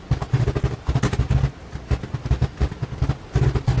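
Typing on a computer keyboard: a fast, uneven run of keystroke clicks.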